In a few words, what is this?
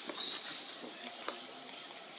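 insects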